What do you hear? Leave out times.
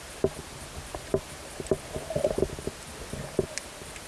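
Muffled water noise heard through a camera held underwater.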